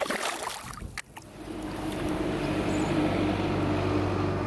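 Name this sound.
engine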